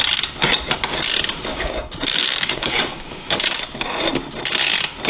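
Socket ratchet wrench clicking in short repeated strokes, about one a second, as the nut on a bicycle's rear axle is turned.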